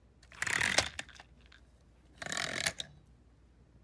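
Two short bursts of rustling, scraping noise, each under a second long, from toy trains and a fabric blanket being handled.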